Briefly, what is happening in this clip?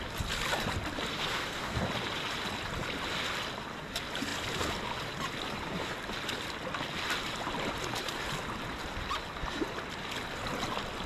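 Rushing whitewater and splashing around a kayak running a creek's rapids, with wind buffeting the microphone.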